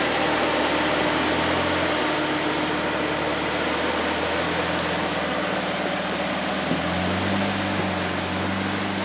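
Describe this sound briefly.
Land Rover Defender 110's engine running at low revs as it crawls over a rock step, growing louder as it comes close by.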